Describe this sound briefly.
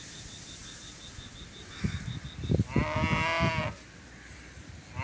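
Outdoor animal calls: quick high bird chirps.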